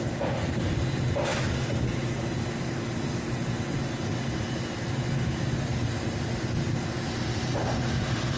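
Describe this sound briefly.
Commercial kitchen exhaust hood fan running with a steady low rumble, with a few sharp knocks of utensils against metal.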